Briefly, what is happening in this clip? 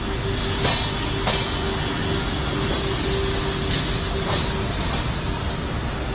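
Passenger train running along the track, heard from aboard: a steady rumble of the wheels with irregular clicks over rail joints.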